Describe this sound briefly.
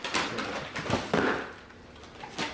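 Wrapping paper and tissue paper rustling and crinkling in short, irregular bursts as presents are handled and unwrapped.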